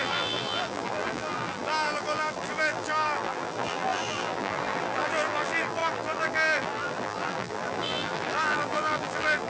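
Men shouting loudly in repeated calls over the steady noise of motorcycle engines and wind rushing on the microphone.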